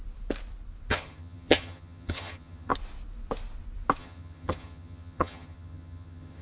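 Footsteps at a steady walking pace, about nine evenly spaced steps that stop about five and a half seconds in, over a low steady hum.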